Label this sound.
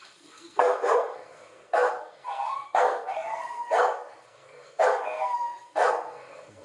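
dog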